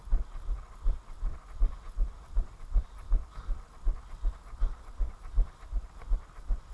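A runner's footfalls on a tarmac path, heard as low thuds through the body-worn camera at a steady running cadence of about three a second.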